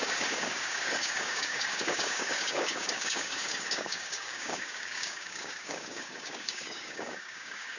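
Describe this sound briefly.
Open-topped safari vehicle driving along a rough dirt track.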